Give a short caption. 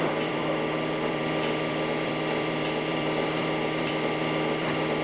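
WIC straw bedding chopper starting up and running steadily. Part way through, its sound turns rougher and noisier while it shreds the bale and blows straw into the stalls.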